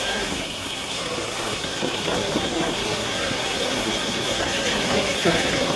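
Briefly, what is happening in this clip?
Motorcycle engine running while the bike is ridden along a road, its note creeping slowly up and dropping back a couple of times, under a steady rush of wind and road noise.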